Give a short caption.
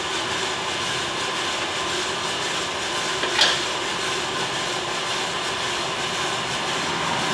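Bideli 2KG propane gas drum coffee roaster running mid-roast: a steady, loud noise of the turning drum, airflow fan and gas burner with the coffee beans tumbling inside.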